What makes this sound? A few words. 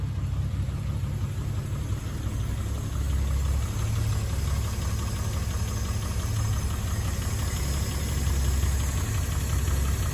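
car engine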